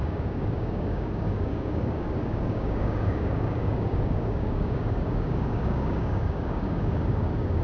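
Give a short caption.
Steady low rumble of vehicle traffic and running engines, with no single event standing out.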